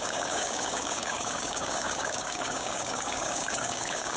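Pot of pork caldereta boiling, the thick sauce bubbling steadily.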